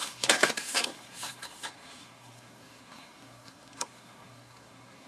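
Paper and card being handled and slid over each other on a cutting mat, with a couple of seconds of rustling near the start. A single light tap comes about four seconds in.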